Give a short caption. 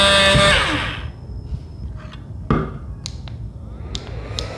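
Small electric motor of a handheld rechargeable mini fan running at a steady high whine, with a few light knocks.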